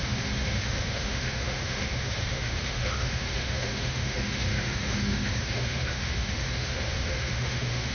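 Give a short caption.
Small garden pond waterfall splashing steadily into a koi pond.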